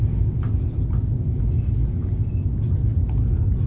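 Marker pen writing on a glass lightboard: a series of short strokes as small arrows are drawn onto a diagram, over a steady low hum.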